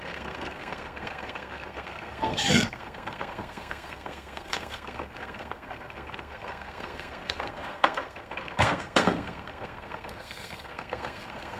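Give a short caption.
Coffee-making handling sounds: a spoon stirring in a metal tumbler, with scattered clinks and knocks of cups and utensils over a steady low hiss.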